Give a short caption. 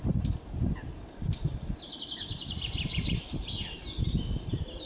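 Small birds chirp and sing in the background in short, high, repeated note series, over an uneven, gusty low rumble of wind on the microphone.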